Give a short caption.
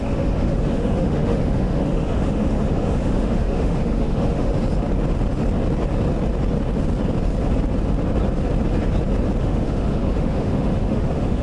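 Steady road and engine noise of a car driving at speed, heard from inside the cabin: an even low rumble with no breaks.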